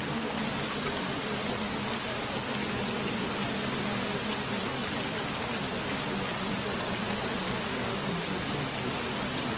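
Steady rain falling: an even hiss with faint ticks of single drops.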